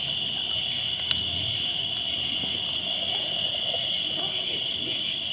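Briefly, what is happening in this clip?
Steady chorus of night insects such as crickets, a continuous high-pitched trill.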